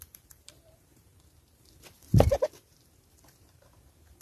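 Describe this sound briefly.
Light scattered taps and clicks of a southern red-billed hornbill's bill pecking seed from a plastic container.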